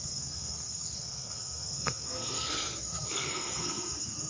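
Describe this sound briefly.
Steady, high-pitched chorus of insects chirring.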